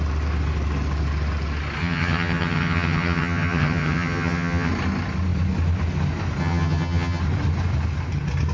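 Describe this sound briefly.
A vehicle engine idling with a steady low rumble.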